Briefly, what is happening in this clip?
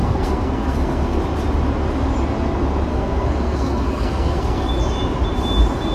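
Hong Kong double-decker tram running along its tracks: a steady low rumble of wheels on rail, with a few light clicks.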